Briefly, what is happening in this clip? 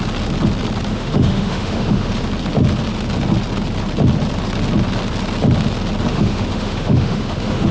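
Heavy rain pattering on a car.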